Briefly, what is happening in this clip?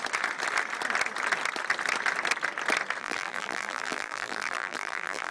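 Audience applauding: dense, steady clapping with no break.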